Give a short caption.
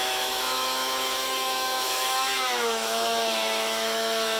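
DeWalt benchtop thickness planer running with a steady high whine.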